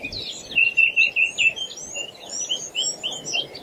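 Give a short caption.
Many small birds chirping and calling together in a dense, continuous chorus of short, quick notes.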